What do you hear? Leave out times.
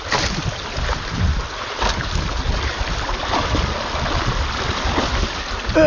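Water rushing through a freshly opened breach in a beaver dam, with a steady wash and low rumble, and a few sharp clicks as the tool works the sticks and debris.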